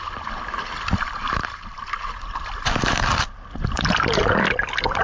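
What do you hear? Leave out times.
Sea water sloshing and gurgling as someone moves through it.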